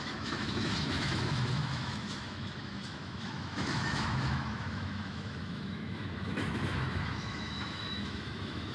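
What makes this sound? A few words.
freight train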